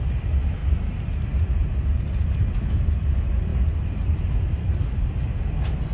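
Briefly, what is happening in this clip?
Steady low rumble of a KTX high-speed train heard from inside the passenger cabin while it runs.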